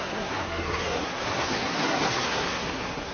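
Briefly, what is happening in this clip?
Outboard engines of passing center-console fishing boats humming under the rush of surf and wind on the microphone.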